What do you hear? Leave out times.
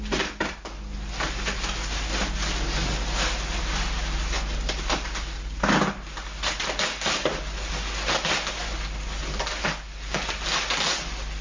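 Plastic bubble wrap crinkling and rustling as it is pulled and handled, with many sharp crackles and brief pauses.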